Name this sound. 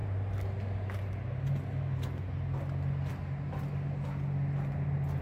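vehicle engine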